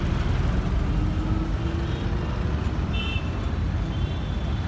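Mixed city road traffic: car, tractor and two-wheeler engines running in a dense rumble. A short vehicle horn toot sounds about three seconds in, followed by fainter honking.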